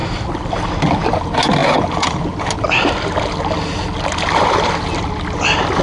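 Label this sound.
fish splashing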